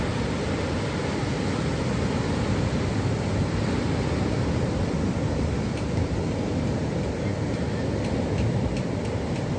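Heavy Indian Ocean surf breaking on a sandy beach: a steady low rumble of rolling waves.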